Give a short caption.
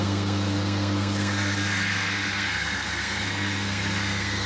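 Belt grinder's electric motor running with a steady hum while the edge bevel of a steel sabre blade is ground on the abrasive belt.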